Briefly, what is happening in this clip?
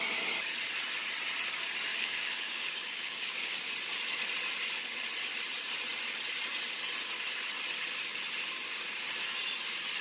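Sawmill band saw running and cutting timber: a steady high-pitched hiss with no pauses.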